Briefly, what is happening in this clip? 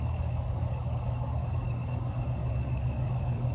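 Night insects trilling without a break at one high, slightly pulsing pitch, over a steady low hum.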